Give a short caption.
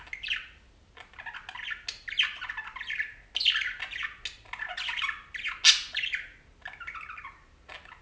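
Budgerigar chattering.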